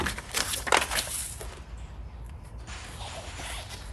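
Paper backing liner being peeled off vinyl wrap film and crumpled, a run of rustling crackles that is loudest about a second in. Quieter handling follows.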